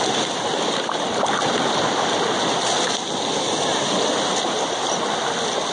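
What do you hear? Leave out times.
Shallow seawater lapping and washing steadily in small ripples, with a few brief small splashes.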